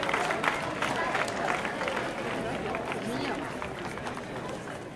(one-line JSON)
{"title": "riola-la banda al bar-take the cage train", "latitude": "44.23", "longitude": "11.06", "altitude": "255", "timezone": "GMT+1"}